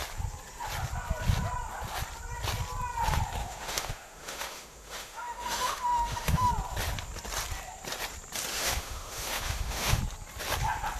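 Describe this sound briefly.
Footsteps crunching and brushing through dense undergrowth.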